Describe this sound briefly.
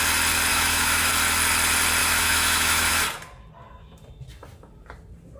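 Multilaser 12 V portable mini air compressor running steadily with a low hum while inflating a car tyre, with the tyre at about 30 psi.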